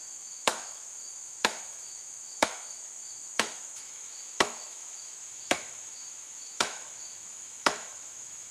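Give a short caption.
Hammer driving nails into peeled wooden poles: a quick run of ringing blows.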